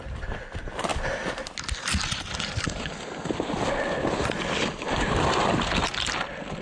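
Footsteps crunching through dry pine straw and brush, with twigs and leaves scraping and rustling against the body-worn camera as it pushes through a thicket. The sound is loudest and densest from about one and a half seconds in until near the end.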